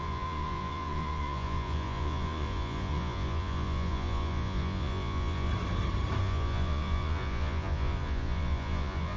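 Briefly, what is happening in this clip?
A 1967 Kaiser Jeep M715 with its Tornado overhead-cam six-cylinder engine, heard from inside the cab while cruising at a steady speed.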